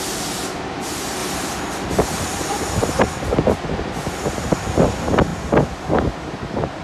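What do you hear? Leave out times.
R62A subway train standing at the platform with a steady rumble.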